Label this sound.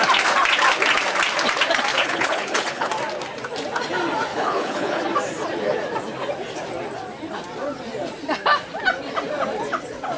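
crowd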